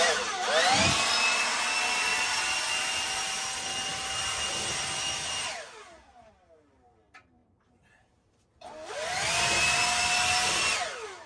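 Handheld leaf blower run in two blasts: it whines up to speed, runs steadily for about six seconds and winds down, then after a pause of a couple of seconds runs again for about two seconds and winds down.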